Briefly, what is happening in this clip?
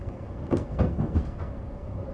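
Cardboard box knocking and scraping as two cats climb and shift about inside it.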